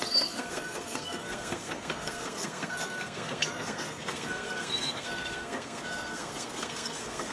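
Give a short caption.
Diesel earthmoving machinery, an excavator and dump trucks, running steadily, with a back-up alarm beeping at an even pace throughout and a few faint knocks.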